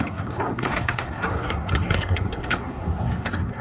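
A scatter of light, irregular clicks and taps, the sharpest about two and a half seconds in.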